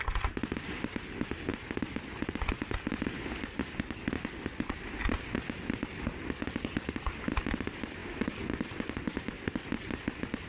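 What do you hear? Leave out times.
Aerial fireworks display: a dense, rapid string of sharp bangs and reports.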